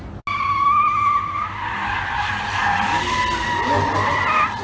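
Car tyres squealing in a burnout: a loud, wavering squeal as the rear wheels spin on asphalt, throwing off tyre smoke, with the car's engine running underneath.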